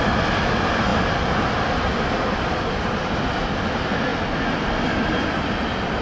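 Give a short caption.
Freight train hauled by a Bombardier Traxx electric locomotive passing close by.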